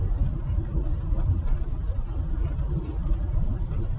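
Steady low rumble of a truck driving along a paved road: engine and tyre noise.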